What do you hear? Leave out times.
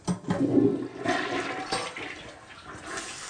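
A toilet flushing.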